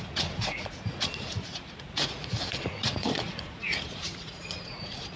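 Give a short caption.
A small metal hand trowel scraping and digging into dry, stony soil in short, irregular strokes, each a sharp scrape or click.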